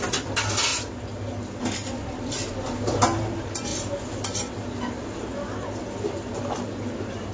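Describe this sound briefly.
A metal fork stirring instant noodles in a stainless steel bowl, its tines scraping and clinking against the bowl's side.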